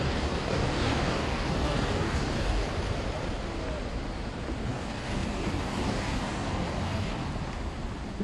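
Steady sea ambience: waves washing on the beach, with wind rumbling on the microphone.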